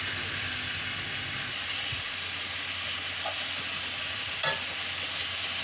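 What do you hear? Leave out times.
Strips of rump steak sizzling as they are sealed in a frying pan on a gas hob.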